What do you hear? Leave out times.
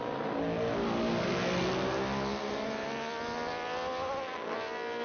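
Vintage racing motorcycles passing at speed one after another, engines revving hard and shifting gear. The engine note climbs under acceleration and drops sharply as each bike goes by.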